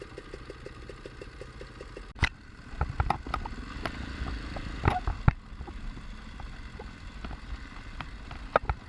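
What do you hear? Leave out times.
Dirt bike engine heard from the bike itself: it eases off.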